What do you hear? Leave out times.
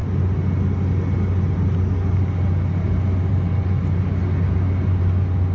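Steady cabin drone of an Embraer E195 in flight, heard from a window seat over the wing: a strong low hum from its twin General Electric CF34-10E turbofans and the rush of air past the fuselage, with no change in level.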